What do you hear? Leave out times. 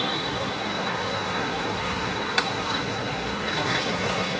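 Football match on the pitch.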